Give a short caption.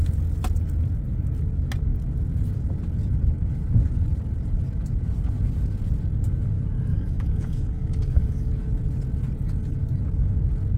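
Airbus A350-900 taxiing, heard from inside the cabin: a steady low rumble of the Rolls-Royce Trent XWB engines at idle and the wheels rolling over the taxiway, with a faint steady hum and occasional small clicks.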